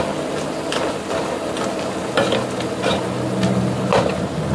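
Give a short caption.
Blue crabs sizzling in a nonstick frying pan as they are stirred and turned with a wooden spatula, the crabs being flipped so their other side cooks.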